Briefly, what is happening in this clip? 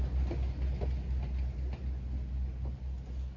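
Short freight train going by and moving off: its wheels click over the rail joints as the last cars and caboose pass, over the diesel locomotive's low pulsing throb, and both fade.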